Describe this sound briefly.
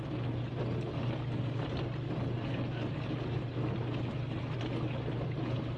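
Kenmore dishwasher running mid-cycle: a steady low motor hum with an even wash of noise over it, unchanging throughout.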